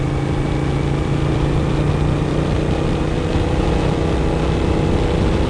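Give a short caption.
2007 Suzuki SV1000S's 90-degree V-twin engine running at a steady cruise.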